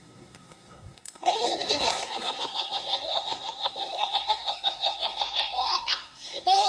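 A baby belly-laughing: a long run of quick, rhythmic laughs starting about one and a half seconds in, then, after a brief pause, more laughs near the end.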